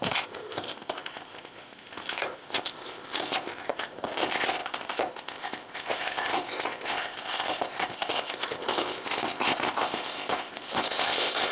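Earphone retail packaging, a cardboard box with a plastic window, being handled and opened by hand: scattered clicks and crinkling, getting denser and louder into a longer rasp near the end as the insert is slid out.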